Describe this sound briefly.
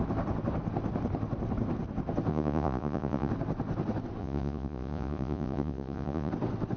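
Rescue helicopter hovering close overhead while it lowers a load on its hoist. The rotor chop and engine run loud and steady, without a break.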